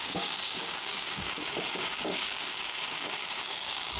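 Hot oil sizzling steadily in a frying pan as fresh moringa (drumstick) leaves are dropped in, with a few soft taps and rustles in the first half as the leaves land.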